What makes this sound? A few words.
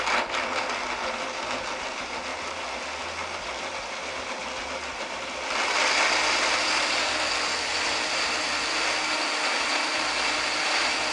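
blender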